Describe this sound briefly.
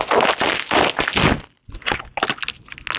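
Holographic gift wrap being handled on a box.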